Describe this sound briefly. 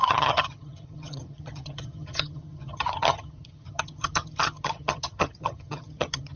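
Close-miked crunching and chewing of dry khadi clay in the mouth: a dense, irregular run of crisp crunches and clicks, a few louder bites standing out, over a steady low hum.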